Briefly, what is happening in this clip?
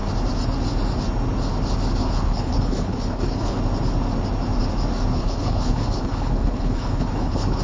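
Pencil scratching on paper in many short, repeated sketching strokes, over a low steady hum.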